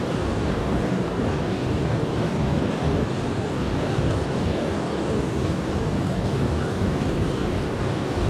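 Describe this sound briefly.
Ocean surf breaking over a rocky shore: a loud, steady rush of churning water, with no single crash standing out.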